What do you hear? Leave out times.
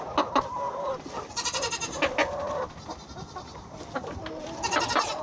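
A flock of chickens clucking and calling in short, scattered calls.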